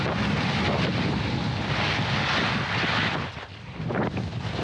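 Wind rushing over the camera microphone together with skis hissing and scraping across hard, icy snow during a fast downhill run. The noise is steady and cuts off abruptly near the end.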